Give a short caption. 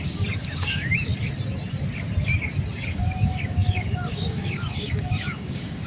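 Many birds chirping and calling in a dense, continuous chorus, over a steady low rumble.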